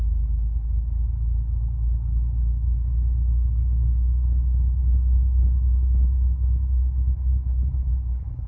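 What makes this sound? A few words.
vehicle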